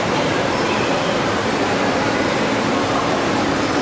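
Steady rushing water noise from aquarium tanks and their filtration, with faint voices of other visitors underneath.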